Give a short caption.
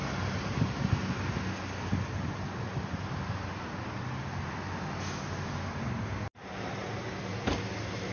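Jet airliners on landing approach passing low overhead. The Delta Boeing 757-200's engine noise falls in pitch and fades as it goes past.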